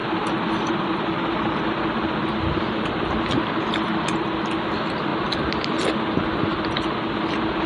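Fingers mixing rice and curry on a steel plate, with scattered light clicks and faint chewing, over a steady hiss with a low hum.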